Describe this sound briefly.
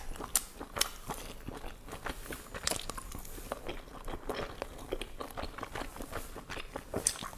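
Close-miked chewing of boiled dumplings, with many irregular sharp mouth clicks and smacks.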